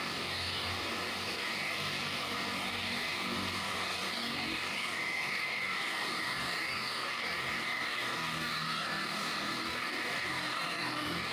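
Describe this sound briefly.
Corded electric buffer with a wool pad running steadily against a fiberglass boat hull, its motor whine dipping and rising as it is pressed and moved, while it works compound into heavily oxidized gelcoat.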